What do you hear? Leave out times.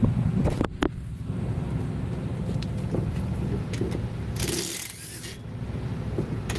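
DeWalt cordless impact wrench run in three short bursts on the nuts of a truck's rear wheel hub, each burst a loud rattling whir. A steady low rumble runs underneath.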